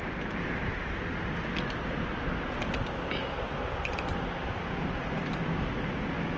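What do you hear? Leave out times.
Wind buffeting the microphone of a camera on a moving bicycle, a steady low rumble.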